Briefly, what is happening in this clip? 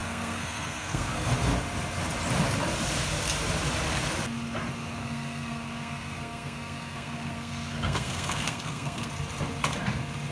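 John Deere tracked excavator's diesel engine running steadily while the machine pulls down a brick building.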